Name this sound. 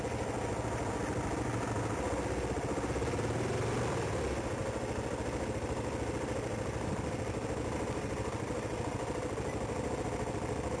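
engine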